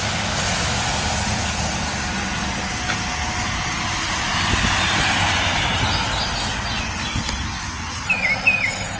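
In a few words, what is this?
bird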